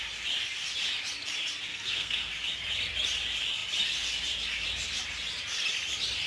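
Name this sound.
budgerigar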